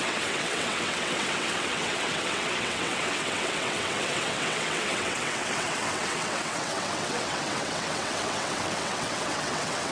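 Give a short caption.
Heavy flow of murky water pouring from a concrete outlet and splashing into a concrete basin below, rushing steadily.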